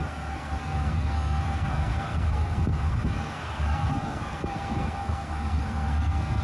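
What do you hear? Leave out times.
Wind buffeting the microphone with low rumbling thumps over the steady drone of a distant beach-launch tractor engine.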